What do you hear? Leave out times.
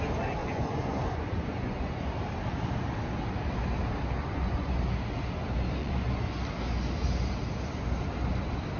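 City street ambience: a steady low rumble of road traffic with general street noise, ending in a short louder burst.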